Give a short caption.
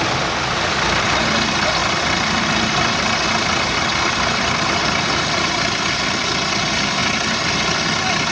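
Tractor engine running steadily at idle.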